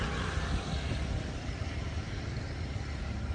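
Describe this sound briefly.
Honda Wave 110 motorbike's small single-cylinder four-stroke engine idling steadily, with an even exhaust pulse.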